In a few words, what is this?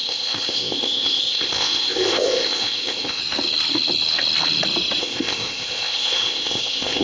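cricket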